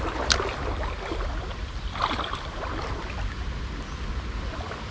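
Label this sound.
wading water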